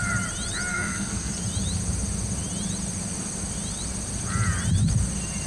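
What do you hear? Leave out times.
Crows cawing on and off, in short repeated calls, over a steady high-pitched hiss.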